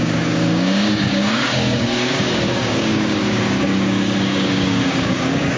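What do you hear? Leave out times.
Engines of a Nissan 280ZX Turbo and a Nissan 240SX revving hard over and over, with tire squeal as the cars do burnouts.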